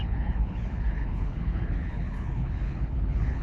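Crows cawing in the distance over a steady low rumble of wind on the microphone. A long, steady high whistle ends with a short falling slide just after the start.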